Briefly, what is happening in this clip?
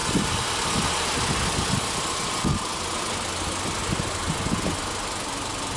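Subaru Impreza hatchback 2.0i-S's flat-four boxer engine idling, heard from the open engine bay, its loudness easing slowly down.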